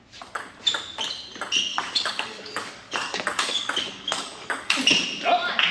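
Table tennis rally: the ball clicks sharply and quickly between the paddles and the table, roughly four or five hits a second. Near the end a short shout ends the point, with a rising wash of noise after it.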